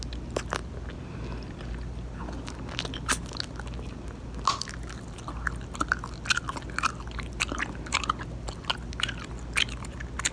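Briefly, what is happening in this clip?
Gum chewed right at the microphone.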